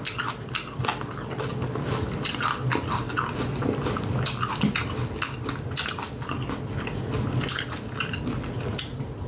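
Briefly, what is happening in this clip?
Close-miked chewing and crunching of a candy apple, the red hard-candy coating and the apple flesh beneath it, with dense crackles and clicks throughout and two louder moments.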